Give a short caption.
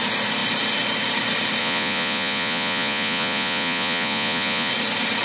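Food processor running steadily at full speed, blending pesto ingredients into a smooth paste, with a constant motor hum under the whir.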